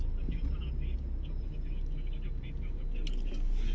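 Low, steady engine and tyre rumble heard inside the cabin of a Suzuki Swift with its 1.3-litre petrol four-cylinder, the car rolling slowly.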